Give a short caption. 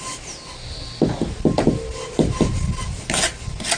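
Steel brick trowels scraping and tapping in mortar on top of a concrete-block wall, as mortar is spread along the course.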